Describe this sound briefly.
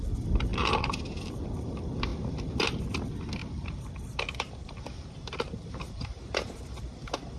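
Small metal clinks and rattles of stainless steel bolts and washers being handled and set into the bolt holes of a plastic well cap: a couple of short clusters of rattling.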